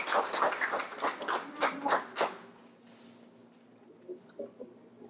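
A small audience clapping, the claps thinning out and stopping about two seconds in. After that there is a quiet room with a faint steady low hum and a few soft knocks.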